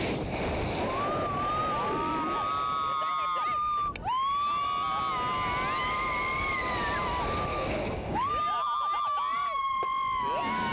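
Riders on a giant swing screaming: three long, high shrieks, each held for several seconds and broken by short catches of breath, over loud wind rushing across the microphone.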